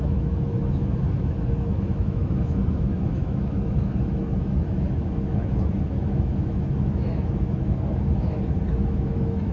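Steady rumble of an electric passenger train running along the track, heard from inside the carriage, with a steady whine sounding under it.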